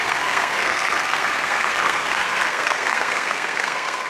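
Audience applauding steadily: farewell applause at the close of a recited poem.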